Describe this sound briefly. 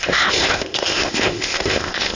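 Clear plastic film crinkling and crackling as it is peeled off a sheet of hardened poured sugar candy, in a rapid run of sharp crackles.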